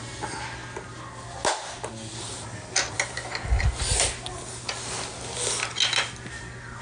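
Loose letter pieces of a plastic alphabet puzzle case clicking and clattering as a toddler's hand rummages through them. The knocks come irregularly, the sharpest about one and a half seconds in, with a dull low thump near the middle.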